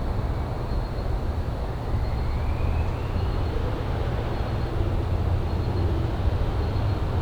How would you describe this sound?
Soundscapes > Urban
Nighttime Crickets in Florida 2
A nighttime recording of crickets from an urban backyard in north Florida in December. Traffic can be heard low in the background.
crickets, florida, night, tallahassee, winter